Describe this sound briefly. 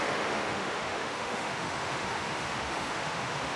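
Mountain stream rushing, a steady even hiss of running water.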